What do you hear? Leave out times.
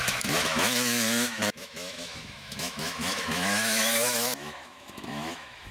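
Husqvarna TX300 300cc two-stroke dirt bike engine revving as it is ridden, its pitch climbing and dropping repeatedly with throttle and gear changes.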